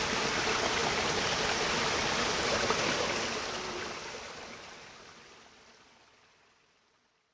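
Small waterfall splashing into a rock pool, a steady rush of water that fades out from about three seconds in to silence.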